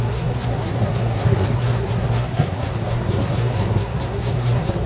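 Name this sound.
pencil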